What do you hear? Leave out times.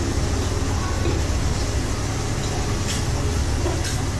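Chicken and chilies simmering in a wok over a small gas flame.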